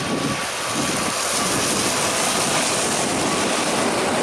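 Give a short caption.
Fendt 720 Vario tractor and its grain trailer driving past close by.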